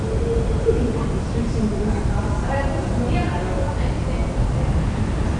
berlin: manitiusstraße/nansenstraße - the city, the country & me: people on balcony
people talking on a balcony
the city, the country & me: august 20, 2010
Berlin, Deutschland, 20 August 2010